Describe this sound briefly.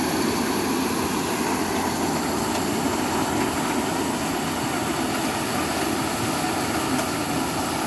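Combine corn harvester running as it cuts and threshes standing corn: a steady loud engine and machinery drone.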